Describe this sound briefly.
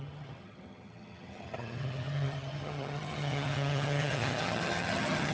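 Motorcycle engine approaching and growing louder, its note dropping as the bike slows down.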